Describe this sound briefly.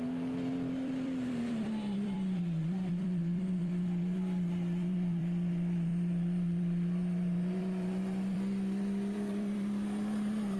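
Diesel pickup trucks at full throttle dragging a weighted pulling sled, one after the other. Each engine holds a steady high-revving note that sags in pitch a few times and recovers.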